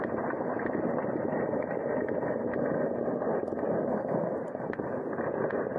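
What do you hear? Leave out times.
Sustained gunfire: a continuous dense crackle of shots, with sharper single cracks standing out now and then.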